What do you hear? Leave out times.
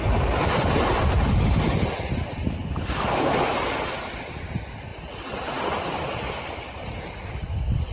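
Small sea waves breaking and washing up a stony beach in slow surges.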